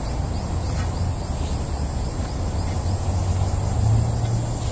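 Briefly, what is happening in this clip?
Loose soil being scraped and pressed back by hand over a trench where a buried robot-mower guide wire was repaired. A steady high insect drone and a low rumble run beneath.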